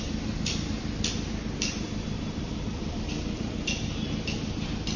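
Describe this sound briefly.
Vehicle engine running steadily while driving.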